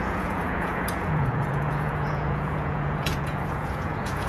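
A few small sharp clicks from handling a gas camping lantern on its canister, over a steady low background hum.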